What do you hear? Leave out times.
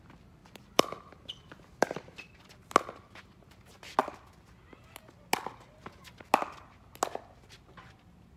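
Pickleball paddles striking the plastic ball in a long rally.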